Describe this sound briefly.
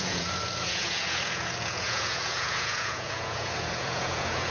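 Heavy forestry machinery working: engine and hydraulic noise from tree-felling and mulching machines, changing abruptly a few times. Short beeps at one pitch repeat in several runs.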